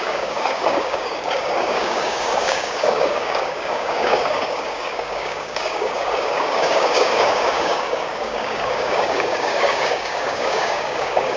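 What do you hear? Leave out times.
Mud and water sloshing and splashing as elephants wallow in a shallow waterhole, a continuous uneven wash of sound.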